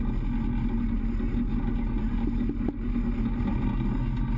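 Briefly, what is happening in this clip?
A sport-fishing boat's engine running steadily under way, a constant low drone mixed with the rushing wash of the boat's wake.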